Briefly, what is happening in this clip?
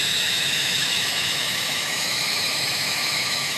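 Craft heat gun blowing a steady hiss of hot air, drying wet ink on the pages of a small handmade book.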